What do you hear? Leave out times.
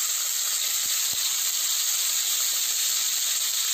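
Rump steak sizzling in hot olive oil in a stainless steel pan.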